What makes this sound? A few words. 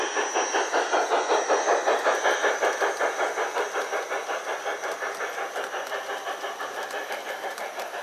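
model train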